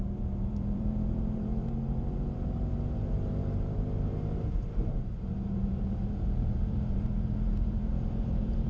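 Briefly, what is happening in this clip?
Ford Fiesta 1.0 EcoBoost turbocharged three-cylinder petrol engine under full throttle, heard from inside the cabin.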